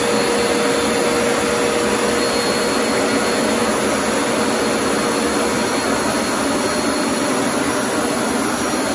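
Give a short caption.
Hoover SpinScrub upright carpet cleaner switched on and running while it is pushed over a rug: steady, loud motor noise with a constant whine over it.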